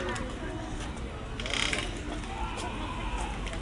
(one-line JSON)
{"title": "Ventspils, Latvia, kids park", "date": "2021-07-14 20:05:00", "description": "Evening in Ventspils KIds Park. Sennheiser ambeo headset recording", "latitude": "57.39", "longitude": "21.55", "altitude": "13", "timezone": "Europe/Riga"}